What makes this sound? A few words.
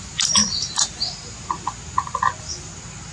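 bird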